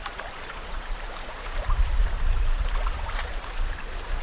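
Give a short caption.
Steady rush of flowing river water.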